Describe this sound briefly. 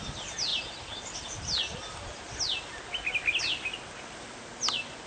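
Wild birds calling in scrub.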